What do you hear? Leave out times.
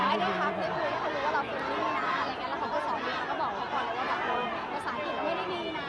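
Speech: a woman talking in Thai, with chatter from a surrounding crowd.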